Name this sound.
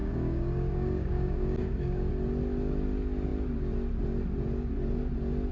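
car engine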